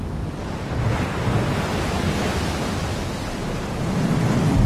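Rushing sea and wind noise that swells about a second in and eases off again, with a deep low rumble rising near the end.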